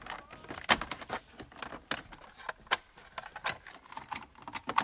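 Irregular plastic clicks and knocks as hands pry and pull at the center-dash trim and the old radio of a BMW E36.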